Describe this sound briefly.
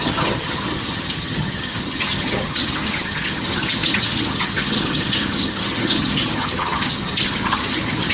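Shower water running steadily and spattering, with many short sharp splashes as hands scrub and rinse soap out of a beard and hair.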